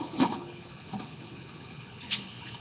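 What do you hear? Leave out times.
Steel cookware being handled: three sharp metal clinks as a steel lid or plate knocks against a steel pot.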